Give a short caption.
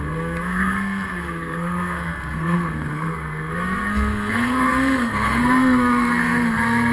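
Snowmobile engine revving up and down over and over as the sled pushes through deep powder.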